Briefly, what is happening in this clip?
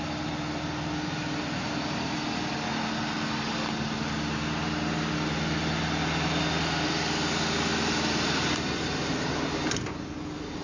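2010 Ford Super Duty bucket truck's engine idling steadily.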